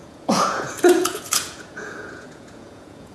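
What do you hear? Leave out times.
Crunching as a puffed-rice snack is bitten and chewed.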